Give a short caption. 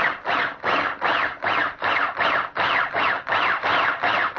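A few clicks as the Bamix hand-blender motor is seated on its food-processor attachment.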